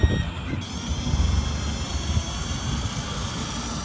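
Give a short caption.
Radio-controlled model Linde H40D forklift's reversing beeper, sounding long steady beeps.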